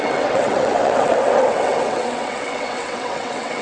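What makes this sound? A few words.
train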